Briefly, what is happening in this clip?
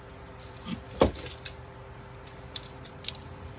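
Small handling clicks and rustles of hot-gluing a raffia bundle onto a ribbon bow.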